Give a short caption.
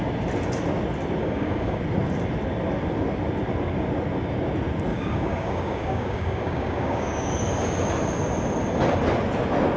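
Steady running noise of an ER2K electric multiple unit heard from inside the passenger carriage: the rumble of wheels on rail, with occasional knocks.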